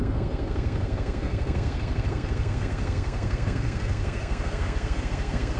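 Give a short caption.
Motorcycle engine running steadily while under way.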